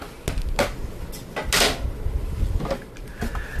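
A few sharp clicks and knocks of hard plastic graded-card slabs being handled, set down and picked up, with a brief louder scrape or rustle a little under two seconds in.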